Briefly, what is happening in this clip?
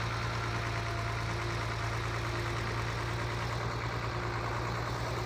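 Diesel engines of heavy earthmoving machinery, a padfoot soil-compacting roller with an excavator behind it, running steadily as a constant low drone.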